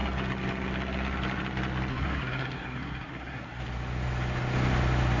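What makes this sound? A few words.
boat engine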